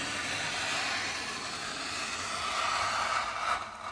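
X-Acto craft knife drawn along a ruler, slicing through leather in one long steady cut with a scraping hiss that fades out near the end.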